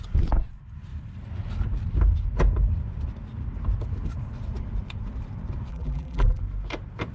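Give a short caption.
Irregular metal clicks, taps and knocks as a shift-linkage mounting plate and its bolts are worked into place by hand on the underside of a car, with scraping and handling noise between them.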